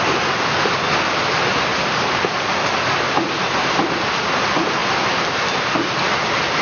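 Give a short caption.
Steady rain falling, an even hiss with no let-up.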